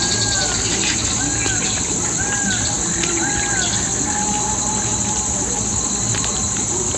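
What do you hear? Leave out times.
Steady, high-pitched chorus of insects buzzing without a break.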